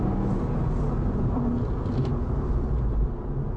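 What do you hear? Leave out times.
Subaru WRX STI's turbocharged flat-four, heard from inside the cabin, accelerating hard through the gears in Sport mode on a 0–60 mph run.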